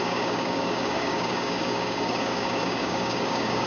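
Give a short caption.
8 mm film projector running: a steady mechanical whir with a faint hum and hiss, unchanging throughout.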